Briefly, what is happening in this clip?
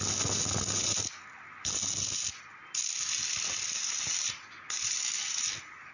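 Electric arc welding on steel bars.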